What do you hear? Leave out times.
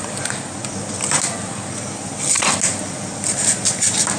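Light scattered clicks and rustles of fingers handling and pulling loose the thin lead wires of a soldering iron's heating element.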